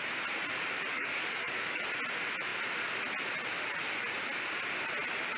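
Shallow rocky stream rushing and splashing over rocks and branches, a steady, even rush of water.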